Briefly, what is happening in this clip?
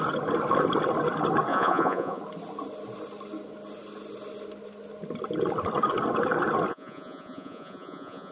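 Scuba diver breathing through a regulator, heard through the camera housing.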